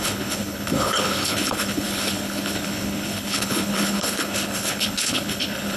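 A kitten moving about on a plywood box, with scattered light taps, scratches and clicks and one sharper click about halfway through, over a steady low hum.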